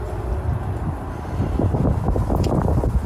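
Wind rumbling on the phone's microphone, with a run of short, irregular rustles and knocks in the second half as the phone is handled.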